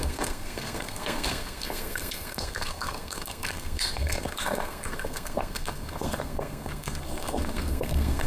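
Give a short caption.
Miniature pinscher chewing food from a bowl.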